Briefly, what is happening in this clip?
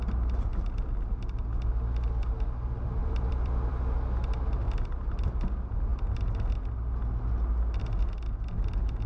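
Volkswagen Saveiro pickup driving at road speed, heard from inside the cabin: a steady low engine drone with tyre and road noise, and scattered light ticks.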